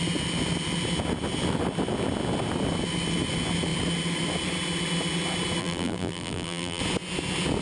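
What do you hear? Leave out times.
Multirotor drone's electric motors and propellers running in flight, heard from the camera on board: a loud steady hum and whine over a rushing noise, the hum fading and returning a few times as the drone manoeuvres.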